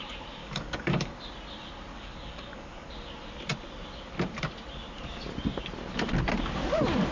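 Scattered clicks and knocks in a car cabin over a faint steady hum, with a deeper thump about six seconds in.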